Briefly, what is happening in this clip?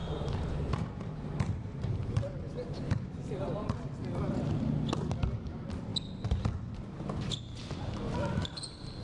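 Basketball game in a gym: a basketball bouncing on the court with sharp knocks and short high sneaker squeaks, amid players' voices in an echoing hall.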